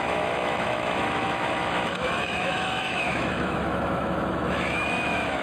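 Corded hammer drill with a masonry bit boring into a stone plinth, its motor running steadily.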